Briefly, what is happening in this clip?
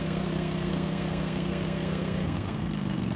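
Cub Cadet RZT-50 zero-turn mower engine running.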